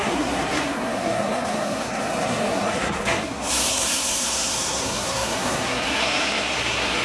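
Paris Métro train at the platform: the doors shut with a click about half a second in, then a loud hiss of released air builds around three and a half seconds in. A steady hiss and hum follow as the train gets under way.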